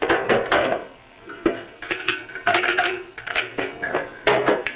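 Irregular plastic clicks, knocks and clatter of a hand blender being handled: the motor unit set into its plastic stand and the mini-chopper bowl picked up off the table.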